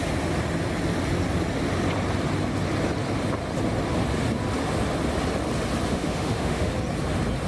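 Steady, loud rushing and rumbling vehicle noise, cutting in abruptly just after the start and holding unchanged throughout.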